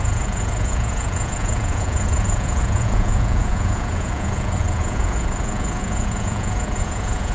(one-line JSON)
{"title": "cologne, breslauer platz, bus station", "description": "at the main bus station, a bus driving in and standing with running engine\nsoundmap nrw - social ambiences and topographic field recordings", "latitude": "50.94", "longitude": "6.96", "altitude": "54", "timezone": "Europe/Berlin"}